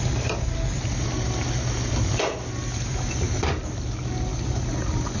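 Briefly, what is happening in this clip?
A wooden spatula stirring dry-fried mutton pieces in a steel pot, knocking sharply against the pot several times, over a steady low sizzle of the meat in its oil.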